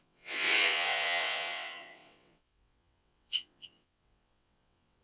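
A person's long sigh: the breath out fades away over about two seconds. Then come two short clicks about a third of a second apart.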